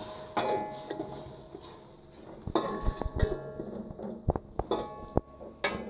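A metal spatula scraping and clinking against a metal wok, several sharp ringing clinks, as garlic, ginger and onion are stir-fried in oil. The oil sizzles loudly at first and the hiss dies down steadily toward the end.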